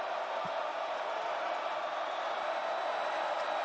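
A large stadium crowd making a steady, loud noise, a continuous din of many voices with no single call standing out.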